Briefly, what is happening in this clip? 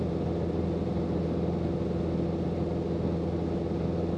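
Grumman AA-5B Tiger's four-cylinder Lycoming O-360 engine and propeller droning steadily in level cruise flight, a constant low hum with several steady tones.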